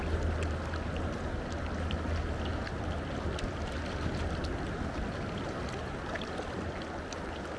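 Steady rush of a river's flowing current, with a low rumble underneath that fades about halfway through.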